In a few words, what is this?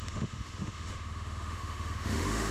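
motorcycle engine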